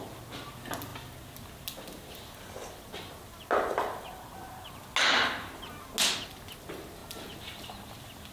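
Ceramic plates and bowls being set down and stacked on a countertop: a few faint knocks, then three louder clinks about three and a half, five and six seconds in.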